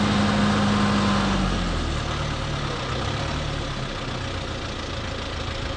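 Tractor engine running steadily at raised revs, then dropping to a lower steady idle about one and a half seconds in.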